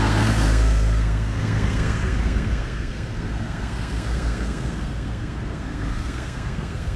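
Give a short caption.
Street traffic.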